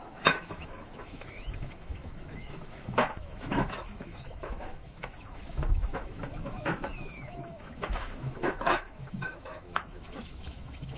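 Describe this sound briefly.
Long thin rolling pin working a thin sheet of dough on a wooden table, giving short sharp knocks.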